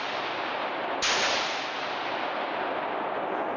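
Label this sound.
rifle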